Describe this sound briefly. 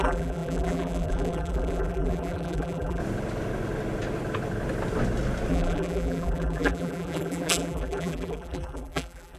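Car engine and tyre rumble heard from inside the cabin as the car creeps forward and slows to a stop.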